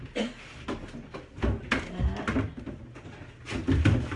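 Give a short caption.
Irregular knocks, clunks and rustles of frozen food packages and plastic freezer bins being handled and moved around in a side-by-side freezer.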